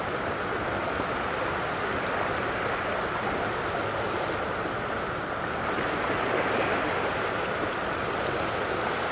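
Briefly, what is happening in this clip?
Steady hiss of distant surf at the water's edge.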